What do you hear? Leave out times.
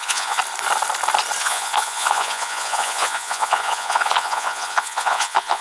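Standard poodle eating soft cooked ground duck and carrot off a wooden board: faint, irregular wet smacking and licking clicks.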